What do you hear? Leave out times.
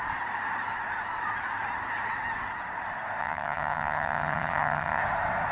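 A huge flock of snow geese calling all at once: a dense, steady din of countless overlapping honks.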